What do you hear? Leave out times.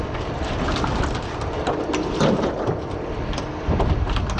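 Oysters and shells knocking and clattering on a wooden culling board as they are sorted by hand, many irregular clicks and raps, over the steady low rumble and hum of the dredge boat's engine.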